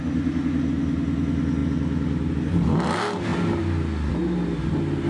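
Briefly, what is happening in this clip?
Shelby F-150 Super Snake's Whipple-supercharged 5.0-litre V8, just started and heard through its Borla exhaust.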